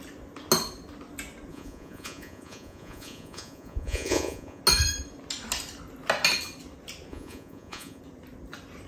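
Spoons and chopsticks clinking and scraping against ceramic bowls as two people eat, a scattering of separate clinks, the sharpest about half a second in and again around four and a half and six and a half seconds in.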